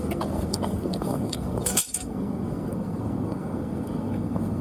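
Light metallic clinks of stainless fish tongs, the loudest a single sharp click about two seconds in, over a steady background hiss.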